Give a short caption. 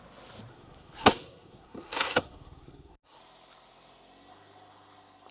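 Car tyres rolling over and crushing objects in a series of short clips.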